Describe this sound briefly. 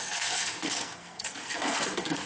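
A Rhodesian Ridgeback puppy chewing and pushing around a plastic container, the plastic crackling and crunching in irregular bursts.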